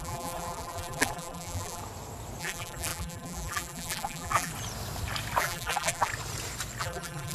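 Leafy weeds rustling and swishing as a person pulls stems by hand and walks through the dense growth, with a scatter of light clicks and snaps in the second half.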